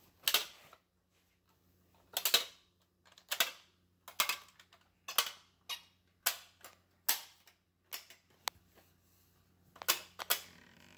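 Plastic pop-up activity toy being worked: buttons pressed, the rotary dial turned and spring-loaded doors popping open and snapped shut. A string of sharp plastic snaps and clicks, roughly one a second, some of them in quick pairs.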